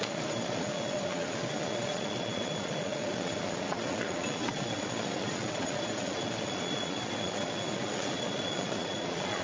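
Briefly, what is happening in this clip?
Industrial cabbage washing and processing machinery running: a steady loud rush of water and motors with several constant high-pitched whines.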